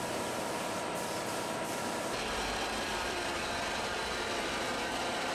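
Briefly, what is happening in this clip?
Steady mechanical running noise with a hiss and several steady hums, from an air compressor and a paint spray gun.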